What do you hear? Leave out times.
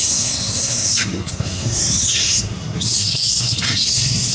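Infant long-tailed macaque screaming: shrill, wavering cries in two long bouts.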